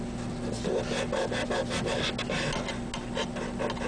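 Fingertips rubbing tape down firmly over a BGA chip on a circuit board: a run of short, irregular scratchy strokes starting under a second in, with a couple of sharper clicks near the middle.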